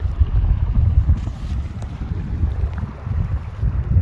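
Wind rumbling on the phone's microphone, with faint water sounds around the kayak.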